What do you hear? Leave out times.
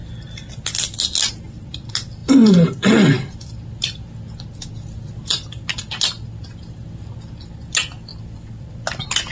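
Crab leg shells being cracked and picked apart by hand.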